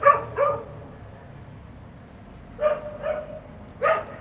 天空格子, Magong City - Dogs barking
In Hostel, Dogs barking
Zoom H2n MS+XY
Magong City, Penghu County, Taiwan, 22 October 2014